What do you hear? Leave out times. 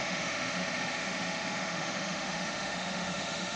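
DR2800 diesel multiple unit idling, a steady engine hum and hiss with several constant tones from its diesel engines and cooling fans, holding level with no revving.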